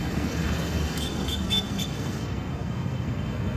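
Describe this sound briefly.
Road traffic rumbling steadily.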